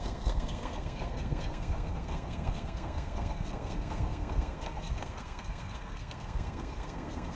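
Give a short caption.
Belarus MTZ-80/82 tractor's four-cylinder diesel engine running steadily as it pulls a working round baler through the hay windrows.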